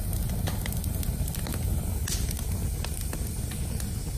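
Wood campfire crackling: scattered sharp pops and ticks, two loud ones around the middle, over a low steady rumble.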